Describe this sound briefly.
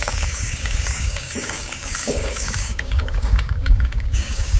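Steady wind noise on the microphone.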